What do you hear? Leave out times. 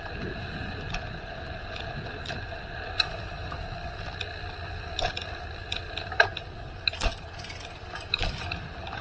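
Bicycle being ridden: a steady rolling hum with scattered mechanical clicks and rattles.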